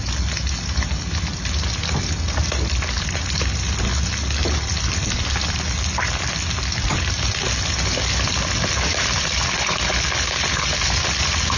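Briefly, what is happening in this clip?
Whole masala-coated fish frying in hot oil in a steel wok: a steady sizzle with scattered crackling pops, growing gradually louder.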